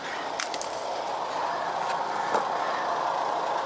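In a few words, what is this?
snow chain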